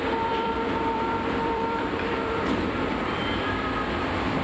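Shanghai Metro Line 2 train standing at the platform: steady running noise of its onboard equipment, with a steady tone that stops about halfway through.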